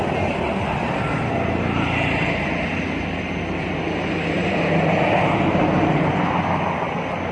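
Steady drone of a motor vehicle's engine, swelling louder about four and a half seconds in and easing off again.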